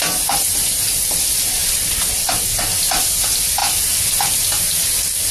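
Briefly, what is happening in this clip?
Curry paste and minced garlic sizzling gently in oil in a wok over low heat, with a steady hiss. A spatula stirring the paste knocks and scrapes against the wok in clusters of short clacks.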